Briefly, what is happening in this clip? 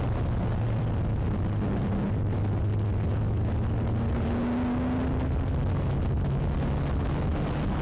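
Open-wheel track car's engine pulling hard around a racetrack, recorded onboard. Its note climbs and drops as the revs change, under a loud rushing noise of wind on the microphone.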